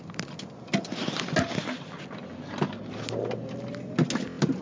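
Inside a moving car: a low steady hum of the running car, broken by several sharp taps and knocks and a short rustle, like handling noise from the phone being moved against the window.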